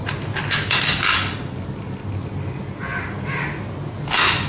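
Sharp clicks and clacks of hard roasted clay chunks being handled: several about a second in and one louder knock near the end.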